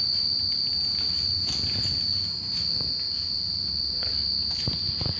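A steady high-pitched tone held on one pitch throughout, with a few faint taps behind it.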